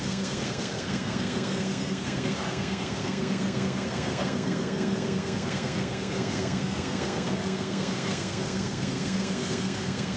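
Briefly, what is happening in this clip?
Freight train of railway tank cars rolling past at close range: the steady rumble of steel wheels running over the rails, with a low steady hum.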